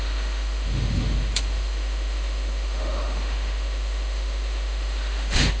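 Steady electrical mains hum in the recording chain, a constant low buzz. A soft low rumble comes about a second in, then a faint click, and a short noise burst near the end.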